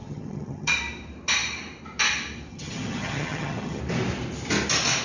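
Metal kitchenware clanking: three sharp, ringing clanks over a second or so, then a stretch of scraping and clatter with a few more knocks near the end.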